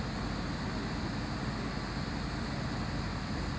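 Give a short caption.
Steady, unbroken drone of fire engines' diesel engines running at the scene, mixed with street traffic noise.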